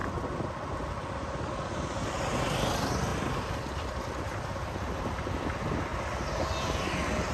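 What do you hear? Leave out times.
Steady road and wind noise from a vehicle driving through town traffic, with other vehicles passing by now and then.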